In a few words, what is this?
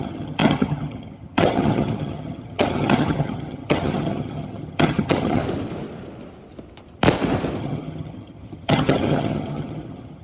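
fireworks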